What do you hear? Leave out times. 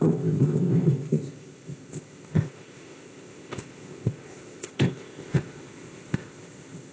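Irregular sharp clicks and knocks, about a dozen spread unevenly.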